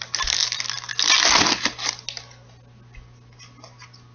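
Rustling and crinkling of a hockey card pack and its cards being handled, loudest about one and a half seconds in, then a few light clicks.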